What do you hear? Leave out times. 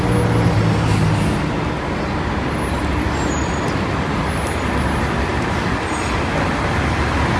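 City street traffic: car and heavy-vehicle engines running and passing with a steady low rumble.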